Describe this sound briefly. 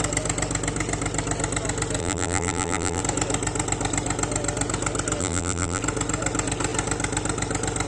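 An engine running steadily at idle, a constant low drone that does not change.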